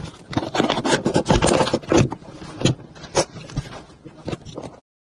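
Handling sounds of a DJI Action 2 camera and its touchscreen module on a tabletop: a quick run of clicks, taps and scrapes, then a few scattered taps, cutting off suddenly near the end.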